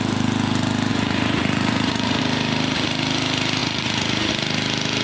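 JCPenney garden tractor's small engine running steadily with a rapid, even firing beat. The sound cuts off abruptly near the end.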